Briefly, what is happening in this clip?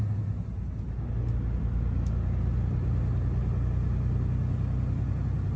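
A semi truck's diesel engine drones steadily with tyre and road noise from inside the cab.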